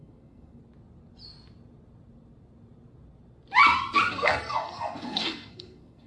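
Dogs barking and yipping in a quick excited run of high calls lasting about two seconds, starting about three and a half seconds in, after a single faint short whine about a second in.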